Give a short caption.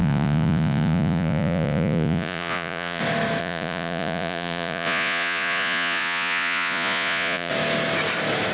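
Off-road vehicle engines at a mud bog.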